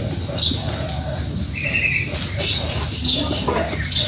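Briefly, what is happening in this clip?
Fingers scraping and poking through loose potting soil around a young bonsai's roots, with scattered small rustles and taps. A few short bird chirps are heard in the background.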